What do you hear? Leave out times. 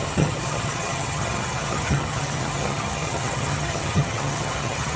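Bathtub faucet running, water pouring into the tub with a steady rushing hiss.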